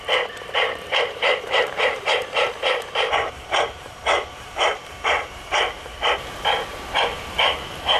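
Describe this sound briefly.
A garden-scale model of the ÖBB 298.53 steam tank locomotive chuffing as it runs.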